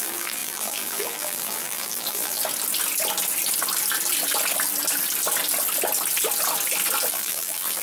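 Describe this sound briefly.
Water dripping into a well: many drops falling in quick succession over a steady splashing hiss of water.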